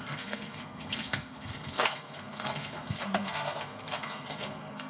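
Foil wrapper of a Donruss Optic basketball card pack being torn open and peeled back by hand, crinkling in a run of sharp rustles, loudest about two seconds in.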